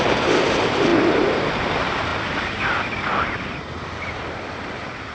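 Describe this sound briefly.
BMW G650GS single-cylinder engine running under way, its pitch rising and falling with the throttle, under heavy wind noise on the microphone.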